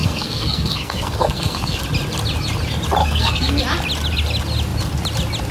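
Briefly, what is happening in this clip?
Chickens clucking.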